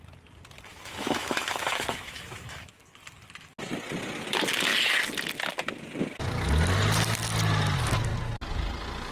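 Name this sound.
crushing packaging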